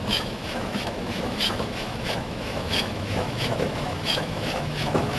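Fairburn 2-6-4 tank steam locomotive moving slowly, its exhaust beats coming as evenly spaced chuffs about every second and a quarter, five of them, over a steady low rumble.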